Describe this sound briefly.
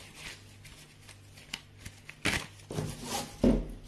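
Tarot cards being handled and drawn from the deck: a few short card clicks and snaps.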